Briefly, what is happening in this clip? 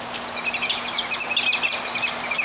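Birds chirping.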